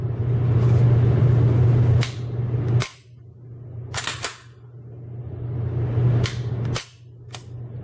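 Sig Sauer P229 fitted with a short reset trigger (SRT) kit being dry-fired and its trigger reset tested: sharp metallic clicks of the action, about eight in all, some single and some in quick clusters, over the rustle of the pistol being handled.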